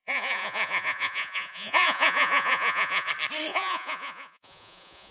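A person laughing in rapid, repeated ha-ha pulses, in about three runs, stopping about three-quarters of the way through; after that only a faint steady hiss.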